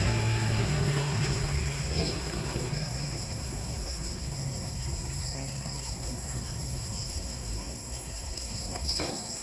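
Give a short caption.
Steady high, shrill chorus of insects.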